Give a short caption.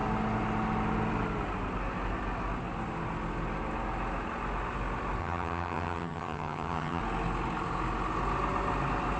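Large forklift's engine running while it carries a lifted tank.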